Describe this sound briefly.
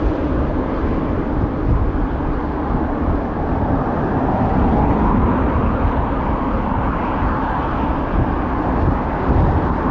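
City street traffic heard from a moving bicycle: cars driving on the road beside the bike lane, over a constant low rumble, the noise swelling now and then.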